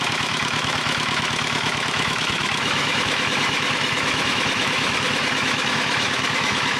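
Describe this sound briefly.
Uneven hammer blows in short clusters, each ringing briefly.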